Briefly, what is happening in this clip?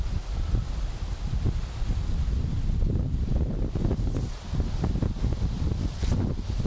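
Wind buffeting the camera's microphone.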